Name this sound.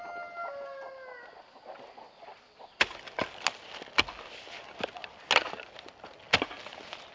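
hoe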